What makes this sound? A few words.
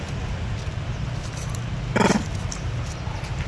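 monkey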